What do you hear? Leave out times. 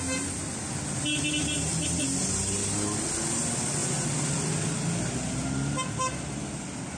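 Road traffic running by steadily, with short car-horn toots.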